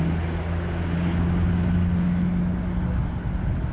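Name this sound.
engine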